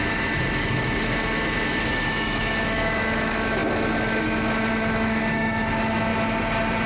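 Hydraulic cardboard baler's electric motor and hydraulic pump running, a steady hum with an unchanging pitch.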